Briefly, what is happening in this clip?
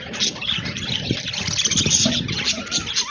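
A flock of budgerigars chattering and chirping together, a continuous busy warble of many birds.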